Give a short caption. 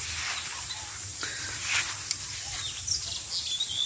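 Rural outdoor ambience: a steady high-pitched insect drone, with a few short bird chirps scattered through it.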